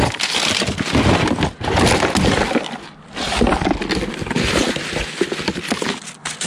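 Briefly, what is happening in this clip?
Junk being rummaged through and shifted by hand in a dumpster, with continual irregular clattering, knocking and rattling of scrap and debris.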